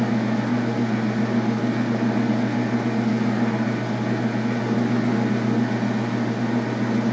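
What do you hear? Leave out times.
Metal lathe running at a steady speed with a constant machine hum as it turns a small steel rod.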